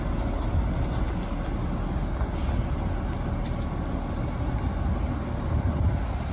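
Water tanker truck's engine idling, a steady low rumble.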